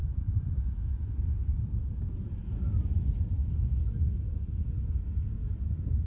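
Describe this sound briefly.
Steady low rumble of wind buffeting the microphone, flickering irregularly without any clear pitch.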